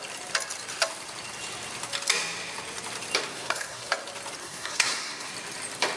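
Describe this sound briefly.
Overhead garment-hanger conveyor running with a steady machine noise and many irregular sharp clacks as plastic hangers knock along the screw-drive rail. A short high beep sounds now and then.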